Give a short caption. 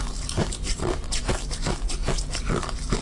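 Close-miked chewing of powdery, crunchy ice.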